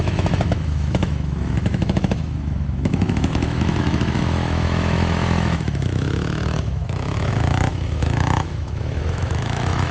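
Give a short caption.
Several grasstrack racing motorcycles running on a dirt circuit, a steady loud drone of engines.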